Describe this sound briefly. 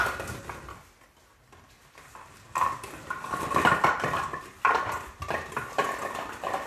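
Collie puppy knocking, pushing and biting empty plastic bottles across a wooden floor: irregular hollow clattering and crackling of plastic.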